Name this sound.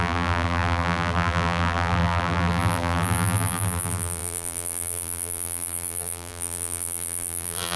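engine, cricket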